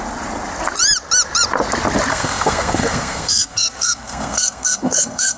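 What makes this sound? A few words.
puppy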